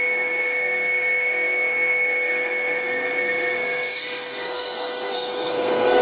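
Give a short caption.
Shop vac running with a steady motor whine.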